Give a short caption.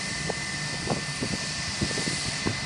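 Airbus A320-232 jet engines (IAE V2500) running at taxi power as the airliner taxis past: a steady whine with two high tones, over an uneven low rumble.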